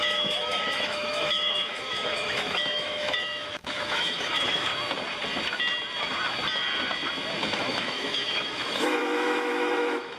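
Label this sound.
steam train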